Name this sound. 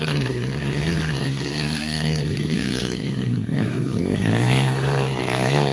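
motorcycle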